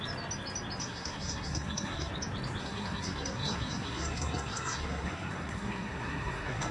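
European goldfinch singing: a fast run of short, high twittering notes that stops about five seconds in.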